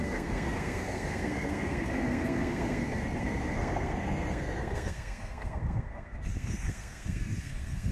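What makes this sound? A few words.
train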